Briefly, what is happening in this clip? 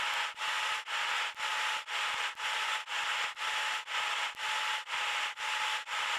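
Airliner cabin noise in flight.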